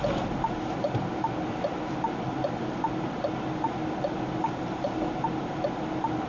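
Renault Megane E-Tech's turn-signal indicator ticking inside the cabin: an even tick and a lower tock, the pair repeating a little faster than once a second. The car's automatic parking assistant switched the signal on itself for the parking manoeuvre.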